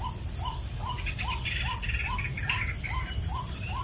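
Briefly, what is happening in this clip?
White-breasted waterhen calls played from a recorded lure.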